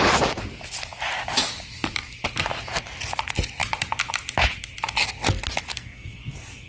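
Handling noise from a phone being picked up and carried: a loud knock at the start, then a run of clicks, rubs and knocks that stops about five and a half seconds in.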